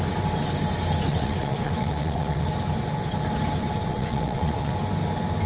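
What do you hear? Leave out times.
A motor or engine running steadily: a constant low hum with a faint steady whine above it.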